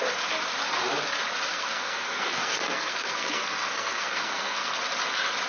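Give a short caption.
A steady hiss.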